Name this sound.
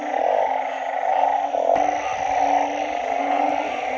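frog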